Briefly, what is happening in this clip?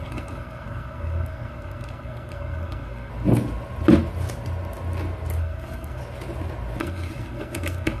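Small scrapes and clicks from a thin prying tool working under the cracked glass screen of a Samsung Galaxy S7 Edge, separating it from the adhesive on the frame.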